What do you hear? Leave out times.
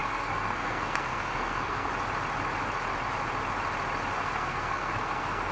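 Fire engine running steadily at a constant speed while pumping water to charged hose lines.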